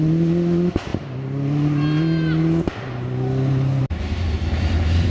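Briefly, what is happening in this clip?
Rally car engines accelerating hard through the gears on a gravel stage. Each engine note climbs and breaks off at every upshift, several cars passing in turn.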